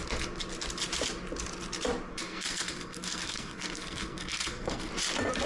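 Wet hands patting and pressing a raw ground pork and beef mixture into a loaf on a parchment-lined sheet pan: irregular soft slaps and squishes.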